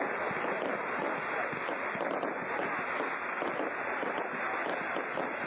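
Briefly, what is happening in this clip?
Fireworks bursting in a dense, continuous crackle of pops and bangs, with no break.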